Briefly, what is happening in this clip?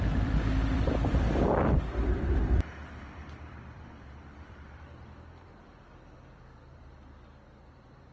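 Road vehicle driving.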